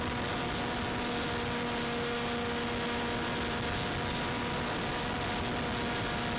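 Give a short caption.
Electric motor and propeller of a Hawk Sky RC plane, carried on board, running with a steady whine under heavy wind rush on the microphone.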